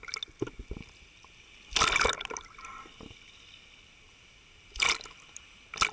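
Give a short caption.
Seawater splashing and gurgling around a camera held at and just below the surface, with several loud irregular surges as waves wash through and the camera dips in and out.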